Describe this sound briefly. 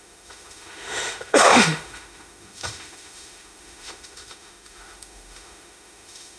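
Tarot cards being dealt and laid down one by one on a cloth-covered table: many soft, scattered taps and small clicks.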